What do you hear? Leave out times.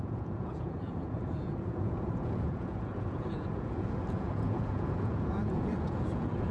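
Road and engine noise of a moving car heard from inside the cabin.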